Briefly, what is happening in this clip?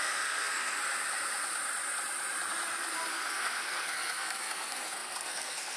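Gas torch burning with a steady hiss.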